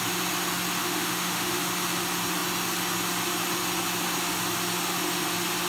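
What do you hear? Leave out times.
Nutri Ninja personal blender running steadily at full speed, its cup held down by hand, blending raw carrot and sweet potato with coconut water.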